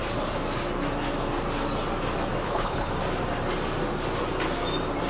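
Old belt-driven weaving-mill machinery, all run from a single motor through shafts and belts, running with a steady rumbling clatter and a few faint clicks.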